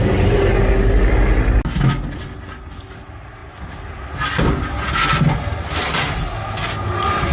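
A steady low rumble that cuts off abruptly about one and a half seconds in, followed by scattered knocks and clanks, the loudest a single sharp knock near the middle.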